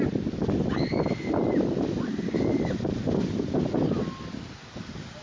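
Domestic ducks in a pen quacking repeatedly, with two longer high-pitched calls in the middle.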